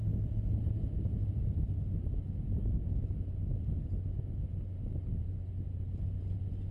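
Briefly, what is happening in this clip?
Car running on the road with its engine and road noise.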